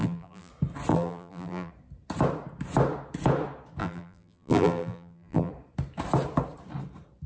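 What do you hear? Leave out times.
Chef's knife chopping white potatoes into small dice on a plastic cutting board: sharp knocks of the blade striking the board in quick runs of several strokes, with short pauses between runs.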